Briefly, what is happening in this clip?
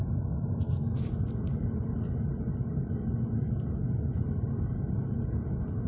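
Steady low road rumble inside a moving car's cabin, the tyres and engine running at a constant speed.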